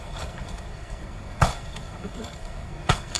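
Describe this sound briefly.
A machete chopping through a ripe pineapple where the crown meets the fruit: five sharp chops at uneven intervals.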